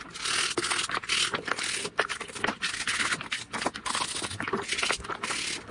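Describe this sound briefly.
A stiff plastic scrub brush rubbing back and forth over chainsaw housing parts in soapy water, in quick irregular strokes.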